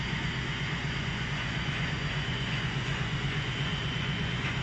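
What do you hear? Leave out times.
Steady mechanical noise of running motors: a constant high whine over a low hum, unchanging throughout.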